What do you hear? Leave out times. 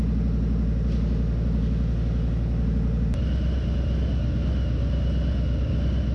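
Harley-Davidson Fat Bob 114's Milwaukee-Eight 114 V-twin idling steadily with a loud, pulsing beat. It is warming up so that the oil will drain faster for an oil change.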